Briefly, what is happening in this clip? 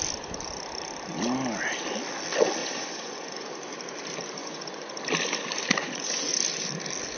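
A spinning reel being cranked and the rod handled while a hooked fish is played in, over a steady high hiss.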